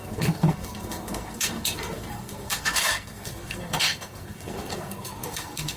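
Restaurant kitchen clatter: ceramic bowls, ladles and steel pots knocking and clinking in sharp, irregular strikes, about one every second or so, over a steady low hum.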